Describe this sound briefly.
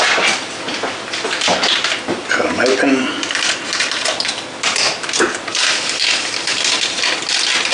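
Small paper yeast packets being handled, shaken and tapped out over a bowl of flour: rapid papery crinkling and ticking.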